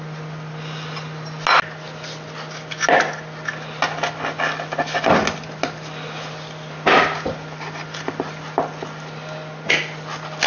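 Small metal drill parts being handled and set down on a wooden workbench during disassembly: a string of sharp, irregular clacks and knocks, the loudest about seven times, over a steady low hum.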